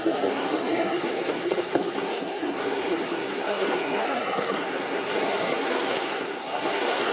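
JR 205-series electric commuter train running past close by. A low tone rises slowly in pitch over the first few seconds, and the sound falls away near the end as the last car clears.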